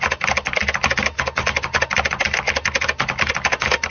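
Computer keyboard typing: a fast, even run of keystroke clicks, about ten a second.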